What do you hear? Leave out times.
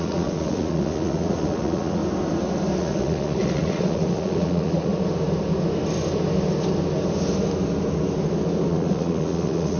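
Steady low mechanical rumble and hum, unchanging throughout, with a couple of faint clicks.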